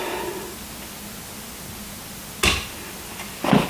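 Two sharp snips about a second apart, the second louder, from hand wire cutters closing on an insulated electrical wire.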